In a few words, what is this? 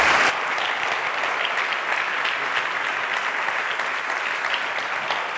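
applause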